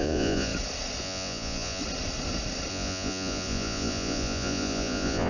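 A steady hiss for about five seconds, then a 350 lbf nitrous oxide–isopropyl alcohol liquid rocket engine lights with a sudden loud rush of noise at liftoff, about five seconds in.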